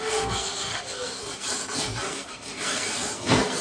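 Thick stick of charcoal rubbing and scratching across paper on a drawing board, in faint, uneven strokes.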